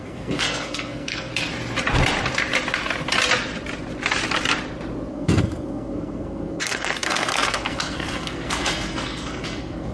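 Crackly rustling and clicking of paper and plastic being handled at a kitchen counter, in clusters through most of the clip, with a couple of soft knocks; one comes about five seconds in as an avocado is set down in a wicker basket.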